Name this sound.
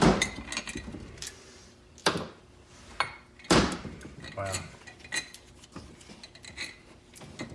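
power drill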